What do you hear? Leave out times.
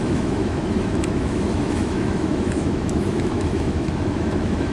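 Slow freight train's covered hopper cars rolling past, steel wheels on the rails making a steady rumble with a few faint clicks.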